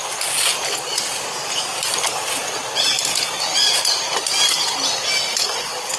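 Short high animal chirps in quick runs over a background of scattered sharp clicks and rustling.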